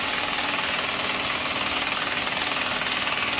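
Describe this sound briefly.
Jackhammer running steadily as it breaks up floor tiles and the mortar bed beneath them.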